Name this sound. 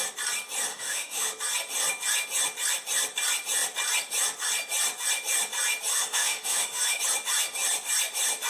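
hand tool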